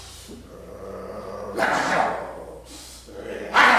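A man imitating a dog with short, rough barks: a moderate one about two seconds in and a louder one near the end.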